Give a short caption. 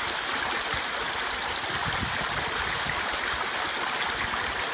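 Small snowbound mountain creek running over stones.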